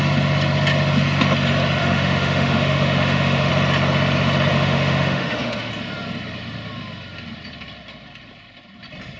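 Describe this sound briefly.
SAME Laser 110 tractor's diesel engine running steadily.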